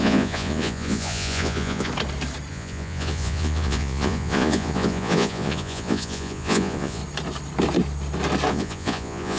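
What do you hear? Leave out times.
Corrugated plastic drain pipe being pushed and twisted by hand into the inlet of a plastic NDS Flo-well dry-well tank: irregular scraping, rubbing and knocking of plastic on plastic.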